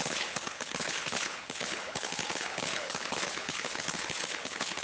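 Firecrackers going off on pavement: a rapid, irregular crackle of dozens of sharp bangs, fairly even in loudness throughout.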